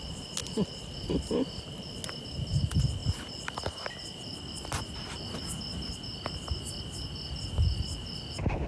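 Insects trilling steadily: one continuous high trill with a faster pulsing chirp above it, over scattered light clicks and soft knocks. Near the end the trilling cuts off abruptly at a single sharp click.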